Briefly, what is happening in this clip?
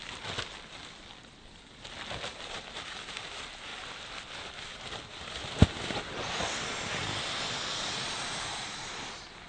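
An inflatable sleeping pad being filled with a nylon pump sack: two long stretches of rushing air and nylon rustling, with a few sharp clicks.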